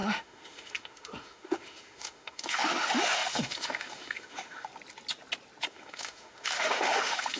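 Muddy water splashing as a plastic basket is dipped and scooped through it, in two loud bursts about two and a half and six and a half seconds in, with small drips and splashes between them.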